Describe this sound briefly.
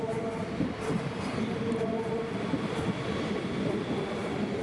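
NS ICNG (Alstom Coradia Stream) electric multiple-unit train pulling out and running past: a steady rumble of wheels on rail.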